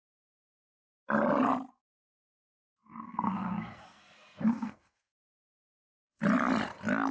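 Camel grunting: four separate deep calls with dead silence between them, the last running on to the end.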